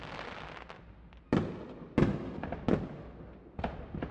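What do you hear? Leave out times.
Aerial firework display: shells bursting in quick succession, a string of sharp bangs with crackling between them.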